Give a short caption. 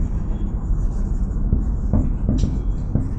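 Whiteboard marker writing on a whiteboard: quiet, scratchy strokes of the felt tip.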